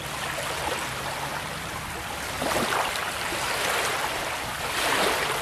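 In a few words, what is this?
ocean waves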